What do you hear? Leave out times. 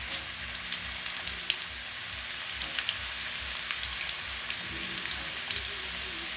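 Marinated pork slices frying in oil in a wok: a steady sizzle with scattered pops and crackles.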